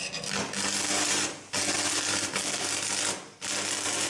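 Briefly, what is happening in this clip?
AC stick-welding arc crackling and sputtering over a steady low buzz.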